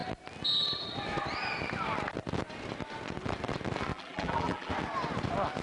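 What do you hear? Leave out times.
Indoor basketball game: a basketball bouncing on the hardwood court, with scattered knocks and voices of players and spectators calling out in the gym.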